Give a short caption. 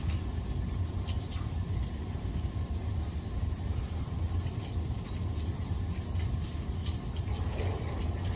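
Jacuzzi jets churning the water: a steady bubbling rush over a low, even hum, with occasional small splashes.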